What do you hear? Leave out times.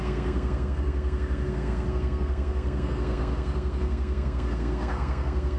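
Heavy demolition excavators' diesel engines running with a steady, pulsing low rumble, with a few clanks of scrap steel being handled.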